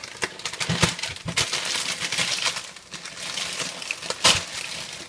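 Crinkling and rustling of a Rice Krispies cereal box and its plastic liner bag being handled and opened, with a few light knocks.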